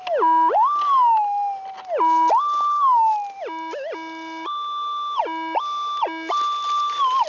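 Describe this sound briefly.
Metal detector's audio tone warbling and jumping back and forth between a low and a high pitch several times.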